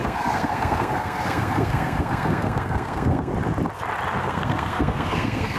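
Cars passing on a highway, their tyre and engine noise swelling as each goes by, near the start and again after about five seconds, with wind buffeting the microphone throughout.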